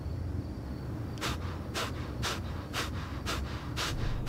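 A man's short, quick breaths through the nose, about two a second, faint.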